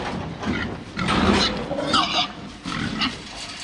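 Several large pigs grunting and squealing in irregular harsh calls while they are crowded and herded.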